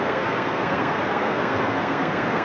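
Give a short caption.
Shallow, rocky river rushing over stones in small rapids: a steady, even rush of water.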